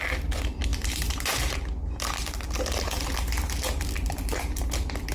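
Foil Pokémon trading-card booster pack wrapper crinkling as it is handled and torn open, in irregular crackles with a louder one nearly one and a half seconds in.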